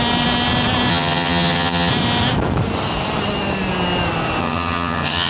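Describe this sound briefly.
A vehicle's engine running under way, its revs rising and falling in long sweeps. A high steady whine sits on top and cuts out briefly several times.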